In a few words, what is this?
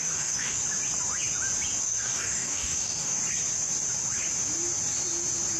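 insects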